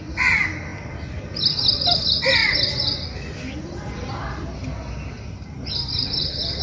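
A crow cawing twice, harsh falling calls about half a second in and again about two and a half seconds in. A high, rapid, buzzy trill sounds twice alongside, about one and a half seconds in and again about six seconds in.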